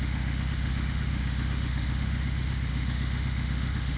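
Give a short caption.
BMW R18's 1800 cc boxer twin running through a custom 2-into-2 full-system exhaust with spiral baffles: it idles steadily.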